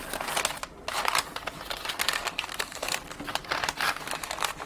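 Butcher paper crinkling and rustling in quick, irregular crackles as it is folded and wrapped around a steak.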